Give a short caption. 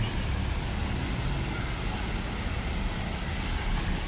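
Steady hiss of a fountain's water jets splashing, over a continuous low rumble of city traffic.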